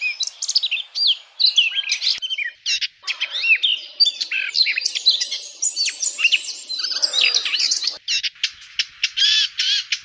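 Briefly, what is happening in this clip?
Eurasian blackcap singing: a near-continuous stream of fast, varied warbling phrases mixed with runs of rapid repeated notes, broken by a few short pauses.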